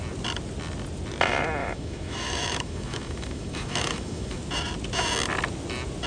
Wooden gate creaks, strong winds, Westwood Marsh, Halesworth, UK - Creaking wooden gate in strong wind, beautiful sunset
Westwood marsh is a very special and atmospheric place with unique wildlife. It is one of the largest reedbeds in the UK surrounded by woodland and heath beside the North Sea and now a Suffolk Wildlife Trust/RSPB nature reserve. I have been coming here for more than 60 years and am always amazed at how unchanged it seems in all that time. Today is a beautiful winter's day with intense bright sun and blue sky. The strong gusty wind hisses through the reeds and rocks trees and people. The old, lichen covered, wooden gates creak and groan. It feels timeless as the evening sun sets below the distant tree line.
England, United Kingdom, 29 January 2022, 16:11